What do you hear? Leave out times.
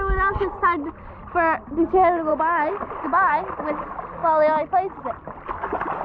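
High-pitched children's voices chattering and calling out.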